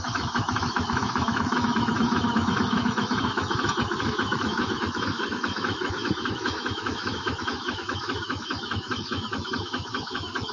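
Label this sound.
tractor engine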